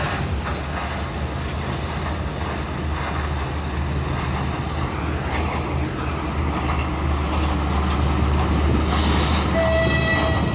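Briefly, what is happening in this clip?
TGM23V diesel shunting locomotive's engine running steadily as it hauls a rake of hopper wagons, with the rumble and clatter of the wagon wheels on the rails growing louder as the wagons roll close.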